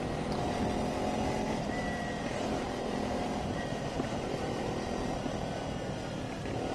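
Motorcycle engine running at a steady cruise, heard on board over wind rush, with other motorcycles in a group riding just ahead. The rider's own muffler is a bit loud.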